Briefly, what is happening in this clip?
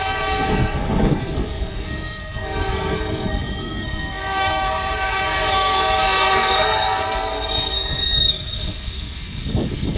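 Norfolk Southern mixed freight train rolling past: railcar wheels rumbling and clattering over rail joints, while the locomotive's air horn sounds from up ahead in two long blasts.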